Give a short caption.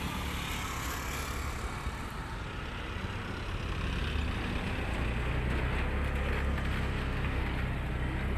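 Motor traffic: CNG auto-rickshaw engines running as they drive past.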